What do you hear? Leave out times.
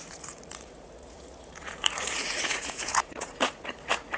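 Close-miked eating sounds of a man chewing and biting braised kimchi: wet, clicky mouth noises in two long spells.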